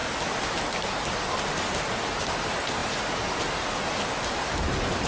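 Steady rain falling: an even hiss with scattered sharp drop ticks, and a brief low rumble near the end.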